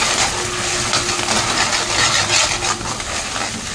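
Ground masala paste sizzling in oil in a hammered metal kadai while a metal spoon stirs it, with scattered clicks and scrapes of the spoon against the pan. The masala is being fried (bhuna) in the oil.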